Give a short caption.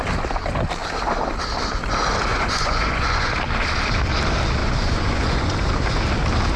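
Wind buffeting the onboard camera microphone of a mountain bike descending at speed, over steady tyre noise on a dirt trail, with frequent short clatters and knocks from the bike over rough ground.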